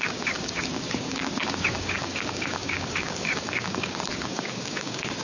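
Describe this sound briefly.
Kitten chewing on the rim of an orange plastic bowl.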